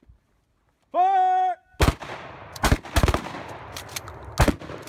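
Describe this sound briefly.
Mossberg 500 pump-action shotgun firing about five loud shots, with fainter shots from other guns between them.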